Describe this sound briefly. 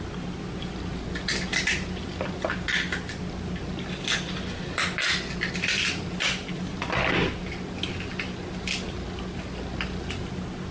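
King crab leg shell being cracked and cut with a small metal hand tool: a scatter of separate sharp cracks and clicks.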